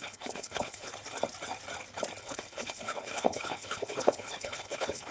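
Wooden pestle pounding and mashing a thick, wet tamarind-and-red-chilli paste in a stone mortar, soft dull thuds coming a couple of times a second. A fast, even ticking runs behind it.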